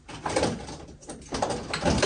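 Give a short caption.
Handling noises from installation work.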